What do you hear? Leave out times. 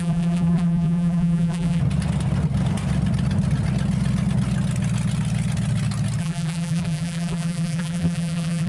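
Engine of a 1950 Ford F1 rat rod truck running on the move, heard from inside the cab as a steady low drone.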